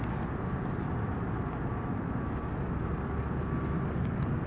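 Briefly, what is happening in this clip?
Steady low rumble of a car ferry's engines and machinery under way, growing gradually louder over the span.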